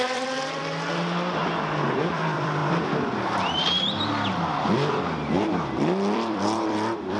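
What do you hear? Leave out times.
Air-cooled flat-six engines of classic Porsche 911 SC rally cars being driven hard, one car after another. The engine note climbs and drops repeatedly with throttle and gear changes through the corners.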